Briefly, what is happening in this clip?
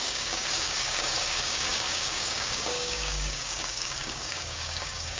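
Chopped onions and curry leaves sizzling in hot oil in an aluminium kadai as they are stirred with a steel ladle.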